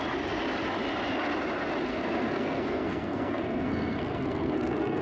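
A close formation of Aermacchi MB-339 single-engine turbojet trainers flying past, giving loud, steady jet noise. A faint whine falls slowly in pitch through the first half.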